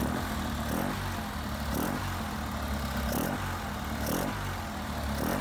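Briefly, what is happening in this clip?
Tuned 700cc air-cooled two-cylinder Fiat 500/126 engine running on its twin-choke carburettor.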